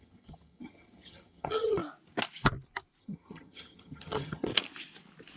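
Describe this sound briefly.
Scattered scuffs and knocks of footsteps on a rocky hiking trail.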